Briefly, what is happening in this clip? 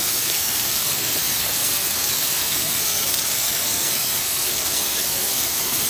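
Waterfall pouring and splashing onto rocks.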